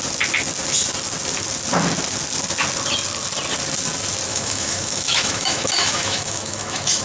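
Butter melting and sizzling in a hot pan: a steady hiss with scattered crackles and pops, growing a little quieter toward the end.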